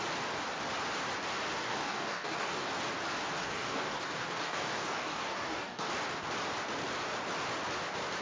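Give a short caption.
A long string of Chinese firecrackers going off without a break, a dense rapid crackle of bangs.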